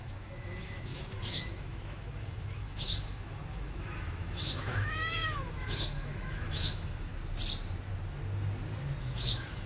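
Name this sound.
kitten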